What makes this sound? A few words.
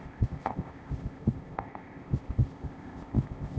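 wind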